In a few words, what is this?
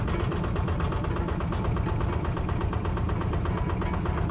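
diesel engine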